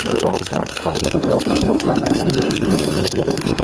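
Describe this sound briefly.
Handlebar-mounted camera on a bicycle picking up a dense rattle and rumble of knocks from the bike riding over the road surface.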